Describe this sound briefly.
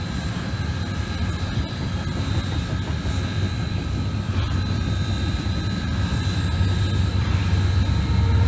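Double-stack container freight train rolling past.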